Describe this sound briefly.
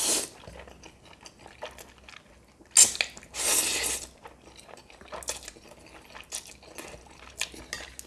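Close-miked eating sounds: instant noodles slurped in from chopsticks and chewed, with irregular wet mouth noises throughout.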